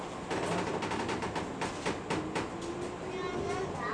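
Interior of a JR 201 series electric commuter train pulling away: a run of sharp clacks as the wheels pass over rail joints and points, then the chopper-controlled traction motors whining, rising steadily in pitch as the train accelerates.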